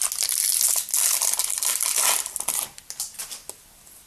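Foil hockey-card pack wrapper crinkling and tearing as it is ripped open by hand, loudest about a second in and again around two seconds, then dying away near the end.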